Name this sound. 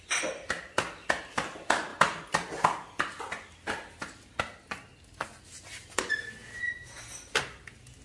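hand slapping dough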